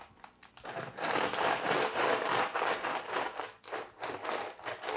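Bread knife sawing through the crisp, dark-baked crust of a sourdough loaf: a crackling, crunching noise in repeated strokes, starting about half a second in.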